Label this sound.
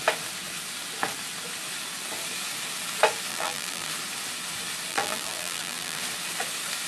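frying pan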